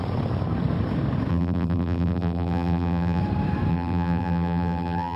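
Harley-Davidson V-twin motorcycle engines running as a steady stream of bikes rides past, a dense, low engine noise. A steady high tone comes in about halfway through, and a second one near the end.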